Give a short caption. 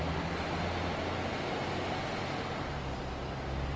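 Road traffic on a wet city street.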